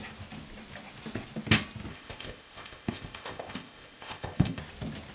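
Black standard goldendoodle puppies scampering and playing on a hard floor: scattered light taps and knocks of paws and claws, with one louder sharp knock nearly two seconds in.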